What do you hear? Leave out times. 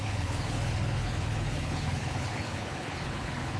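Slingbow rifle firing an arrow.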